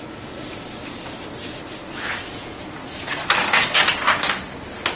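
Paper being handled at a wooden counter: a few soft rustles and light taps of a prescription sheet, mostly between three and four and a half seconds in, over faint room noise.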